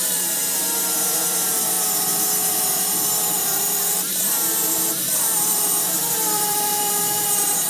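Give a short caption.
Handheld electric grinder running continuously against the steel go-kart frame, grinding and cleaning up the old mount areas. Its motor pitch wavers and dips a few times as it bears on the metal.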